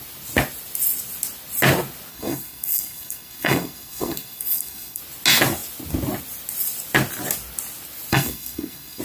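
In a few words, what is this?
knitting needles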